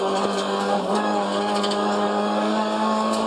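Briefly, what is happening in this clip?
Renault Clio RS N3 rally car's four-cylinder engine at high revs under hard acceleration, heard from inside the cabin.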